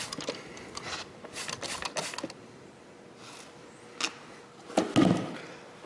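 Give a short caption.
A small tubeless lawn tractor tire on its steel wheel being handled and turned over on a wet concrete floor: scattered rubbing and knocking.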